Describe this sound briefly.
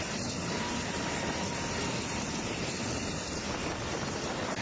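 Sikorsky H-60 rescue helicopter running on the ground, its turbine engines and turning rotor making a loud, steady noise that shifts abruptly a few times.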